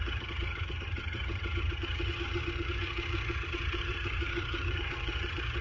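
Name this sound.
dirt bike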